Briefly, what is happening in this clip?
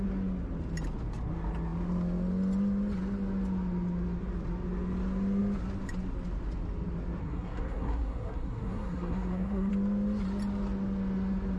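Turbocharged 1.6-litre four-cylinder engine of a 1990 Mazda Miata pulling hard, heard from inside the cabin, its note rising and falling over and over as the throttle is worked through tight turns. Tyres squeal at times.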